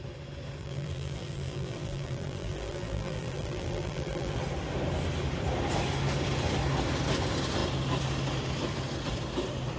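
Kurobe Gorge Railway trolley train, an electric locomotive hauling passenger cars, passing close by on narrow-gauge track: the rumble and clatter of wheels on rail, loudest in the middle, over a steady low hum that fades out about nine and a half seconds in.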